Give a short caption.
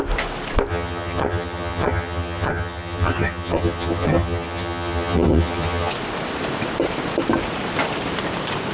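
Batoning: a wooden baton strikes the spine of a Jeo-Tec 29 fixed-blade knife to drive the blade down through an upright log.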